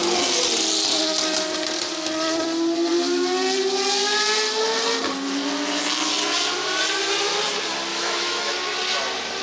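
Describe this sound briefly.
Single-seater racing cars lapping during BOSS GP practice, their high-revving engines climbing and dropping in pitch with each gear change.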